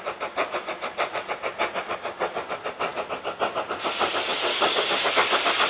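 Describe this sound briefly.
Steam locomotive working toward the listener, its rapid, even exhaust beats growing steadily louder.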